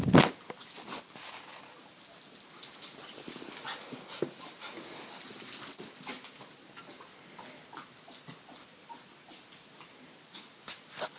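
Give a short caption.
Two small dogs playing rough together.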